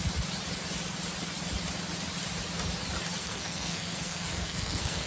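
Insects calling with one steady high-pitched tone over quiet outdoor ambience by a small canal, with a sharp click near the end.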